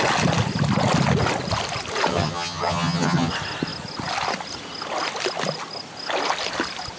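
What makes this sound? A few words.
dog swimming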